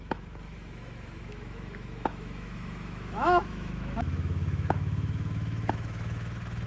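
An engine running steadily with a low hum, stepping up louder about four seconds in. A short shout comes just before, and a few sharp taps sound over it.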